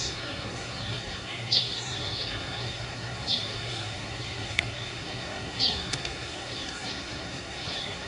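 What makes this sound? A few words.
bird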